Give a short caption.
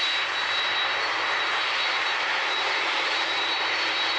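Jet airliner engines running steadily with a high whine.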